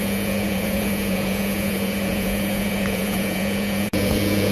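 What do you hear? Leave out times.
Samsung WF1702 front-loading washing machine running with its drum turning.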